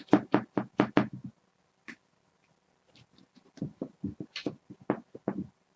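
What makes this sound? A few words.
kitten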